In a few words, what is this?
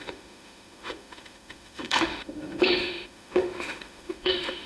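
piston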